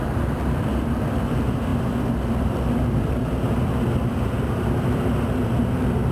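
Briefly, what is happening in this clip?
Diesel engine of a motor cargo barge passing close by, a low steady drone with water washing along the hull.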